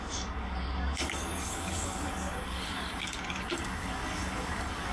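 Light clicks and taps of a cotton swab and fingers against the plastic parts of an opened cassette deck mechanism, a handful of them, the sharpest a double click about a second in, over a low steady hum.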